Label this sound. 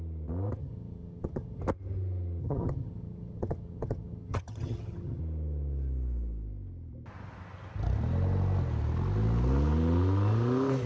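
car exhaust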